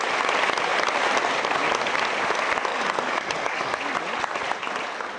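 Audience applauding: a dense, steady round of hand-clapping that begins to die away near the end.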